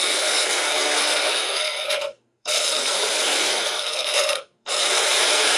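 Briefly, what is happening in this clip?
A small personal blender chopping cucumber pieces in three pulses. A few light clicks come as the jar goes onto the base.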